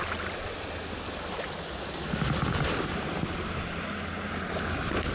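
Small stream running steadily. A few soft knocks and clicks come about two and a half seconds in, and a sharper click comes near the end.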